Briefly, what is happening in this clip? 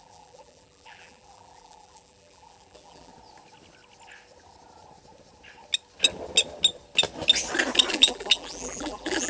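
A vervet monkey handling the camera and microphone.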